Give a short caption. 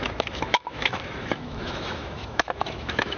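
Scattered light knocks, clicks and scuffs of dry firewood being handled and cut, with footsteps.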